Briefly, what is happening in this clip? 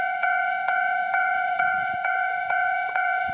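Japanese level-crossing warning bell ringing with a steady, repeating two-tone ding.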